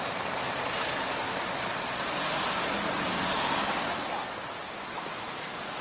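Road traffic: trucks and cars passing close by, a steady noise that swells about three to four seconds in.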